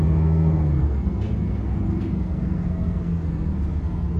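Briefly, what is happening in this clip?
Cabin sound of a Grande West Vicinity CNG bus under way, its Cummins B6.7N inline-six natural-gas engine and Voith four-speed automatic pulling the bus along over road noise. The engine note rises in pitch as the bus accelerates and drops back several times.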